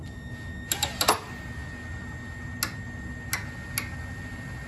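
Cordless drill running slowly with a thin steady whine that starts just after the start, as it twists stainless steel filler wire clamped in a vise. A quick cluster of sharp ticks comes about a second in, then three single ticks spread over the next few seconds.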